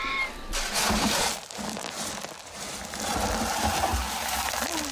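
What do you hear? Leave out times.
A scoop digging into grain feed at the bottom of a plastic barrel.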